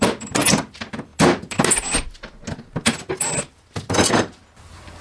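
Hand tools clinking and knocking against the metal inside an International Scout's door: a quick, irregular run of sharp metallic clanks with a few short pauses.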